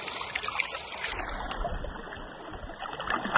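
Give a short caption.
Waves washing in and splashing against shoreline rocks, a steady rush of water with two louder surges as swells break.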